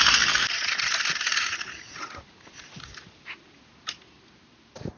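A carpenter's ink-line reel whirring as its line runs through it, a rasping hiss for the first two seconds that fades out. A few light clicks and knocks follow.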